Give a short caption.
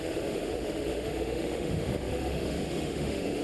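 Racing kart engine at speed, heard onboard, its pitch repeatedly climbing as it accelerates and dropping off as it slows.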